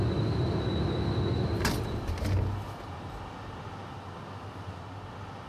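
Industrial drum laundry machine running with a steady hum and a thin high whine, then a sharp click of its door latch about one and a half seconds in and a thud shortly after as the door is swung open; the hum falls quieter after that.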